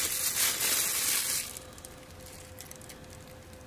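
Clear plastic bag crinkling as it is pulled off a small item by hand, stopping about one and a half seconds in. A faint steady hum runs underneath.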